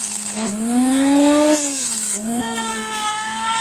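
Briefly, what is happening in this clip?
Corded electric hand planer shaving the surface of a log. Its motor whine sags in pitch and recovers several times as the blades bite into the wood, over a hiss of flying chips.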